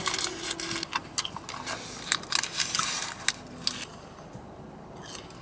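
Small clicks and crinkles of a pleated paper dessert liner being handled while a strawberry dessert is eaten, irregular and close, with a quieter stretch in the last couple of seconds.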